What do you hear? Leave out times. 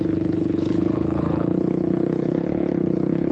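ATV engine running at a steady, even pitch while riding, with small changes in throttle now and then.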